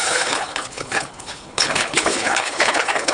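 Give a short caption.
BMX bike riding on a concrete skatepark, with tyre noise and a steady run of sharp clicks, knocks and metal rattles.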